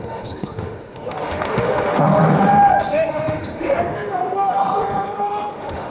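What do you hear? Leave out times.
Live basketball game sound: a basketball bouncing on a hardwood court amid scattered impacts, with indistinct shouting voices of players and spectators.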